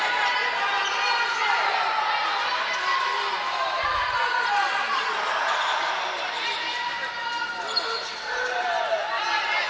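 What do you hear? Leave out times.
Voices of a crowd shouting and calling out in a large sports hall, rising and falling in phrases, with a basketball bouncing on the hardwood court.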